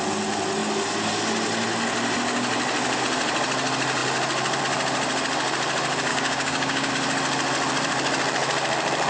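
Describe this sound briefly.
Robinson R44 II helicopter running on the ground: its Lycoming IO-540 six-cylinder piston engine and main and tail rotors speed up.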